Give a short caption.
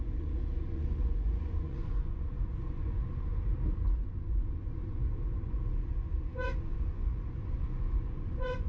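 Steady low rumble of a car being driven.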